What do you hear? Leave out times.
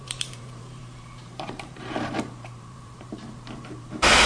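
Power saws cutting wood.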